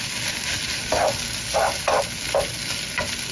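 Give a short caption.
Fried rice sizzling in a nonstick skillet while a spatula stirs and scrapes it, in bursts of scraping strokes over a steady sizzle.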